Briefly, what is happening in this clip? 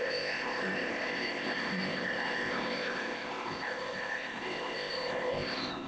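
Eureka bagless upright vacuum cleaner running on low carpet: a steady motor whine over the rush of suction.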